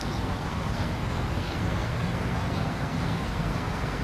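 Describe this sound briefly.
Airbus A320-214's CFM56 jet engines at taxi power as the airliner lines up, a steady distant rumble and hum.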